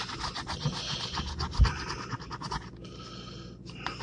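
A coin scratching the coating off a scratch-off lottery ticket in quick, rapid strokes, with a pause of about a second past the middle before the scratching starts again. One low thump about one and a half seconds in.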